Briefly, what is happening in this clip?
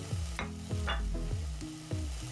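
Chopped onion frying in melted butter in a saucepan, a steady sizzle while it is stirred.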